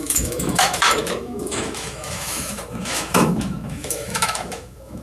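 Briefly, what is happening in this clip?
Hands working electrical wires at an overhead metal junction box: irregular clicks and small knocks scattered throughout.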